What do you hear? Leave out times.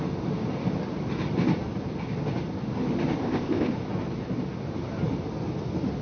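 Steady running noise of a KRL electric commuter train heard from inside the carriage while it is under way, with occasional clicks from the wheels crossing rail joints.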